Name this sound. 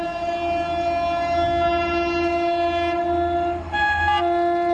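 train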